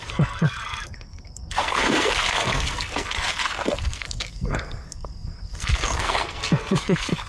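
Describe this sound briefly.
A hooked redfish thrashing and splashing at the water's surface in two long bouts, with a few sharp knocks before the first.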